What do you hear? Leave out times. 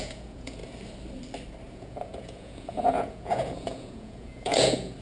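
Hands handling and prying at a clear rigid plastic display case: low rubbing and rustling broken by a few sharp plastic clicks and knocks.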